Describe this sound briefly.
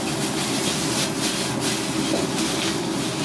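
Sliced conch meat and green onions sizzling in hot oil in a wok, stir-fried with wooden chopsticks. The sizzle swells louder at times, and the chopsticks knock and scrape against the wok now and then.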